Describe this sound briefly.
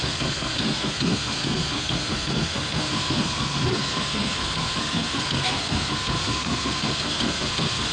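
Bukobot FDM 3D printer printing: a steady hiss with a steady high tone, broken by short, irregular buzzes from the stepper motors as the print head and bed move.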